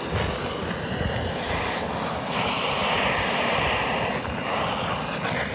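Handheld butane torch burning with a steady rushing hiss as it lights charcoal briquettes in a stainless-steel fire pit.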